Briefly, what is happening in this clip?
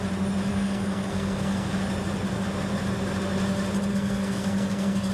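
Heavy diesel machinery engine running steadily at high revs during maize chopping and hauling.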